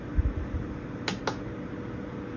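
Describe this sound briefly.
Push buttons on the base of an Opolar battery desk fan clicking.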